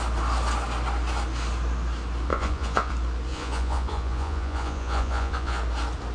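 Soft rubbing and scratching of EVA foam pieces being pressed together and glued with super glue, with two light clicks about halfway through, over a steady low hum.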